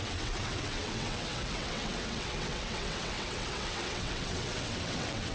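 Waterfall plunging into its pool close by, a constant rushing noise with a deep rumble underneath, heard from the path that runs behind the falling water.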